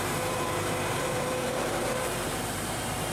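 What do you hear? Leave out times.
Wood-Mizer LT50 band sawmill running steadily.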